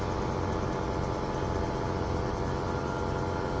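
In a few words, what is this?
engine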